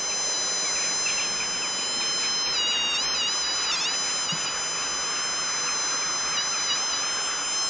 Utena, Lithuania, RF metering
I am standing in the midle of the frozen lake with Trifield TF2 EMF meter. The RF radiation exceeds all health norms...
Utenos rajono savivaldybė, Utenos apskritis, Lietuva, 25 January